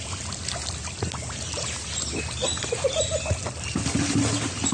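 Shallow, muddy pond water sloshing and splashing as a fishing net is hauled through it by hand, with scattered sharp splashes and clicks.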